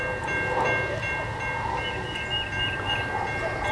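Grade-crossing warning bell ringing steadily over a low rumble: the crossing has been activated by an approaching train.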